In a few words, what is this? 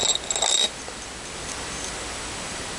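beads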